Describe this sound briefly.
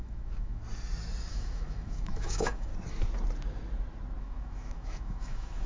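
Marker pen drawing a line on paper along a steel ruler, a soft scratching stroke, with small clicks and rubs as the ruler is set down, slid and lifted.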